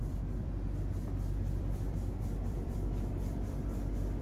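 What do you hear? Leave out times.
Fishing boat's diesel engine running steadily under way.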